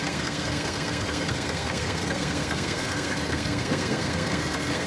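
Four-row biscuit sandwiching machine running: a steady, dense mechanical clatter of conveyor lanes and feed mechanisms, with a faint steady hum underneath.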